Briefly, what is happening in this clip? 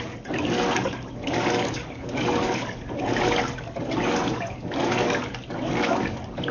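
Hotpoint HTW240ASKWS top-load washer in its rinse agitation.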